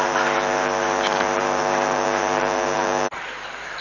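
Basketball arena's game horn sounding one long steady blast that cuts off suddenly about three seconds in. It is the test horn signalling the start of a period.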